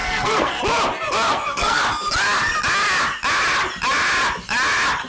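A man coughing hard on a lungful of blunt smoke: a long run of harsh, voiced coughs so loud they overload the microphone, starting and stopping abruptly.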